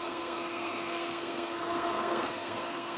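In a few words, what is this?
spray gun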